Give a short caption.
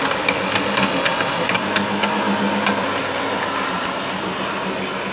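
Realtrack OO gauge Class 143 Pacer model running on track.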